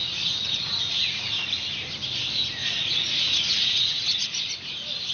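Dense chorus of many caged birds chirping and twittering together, high-pitched and continuous.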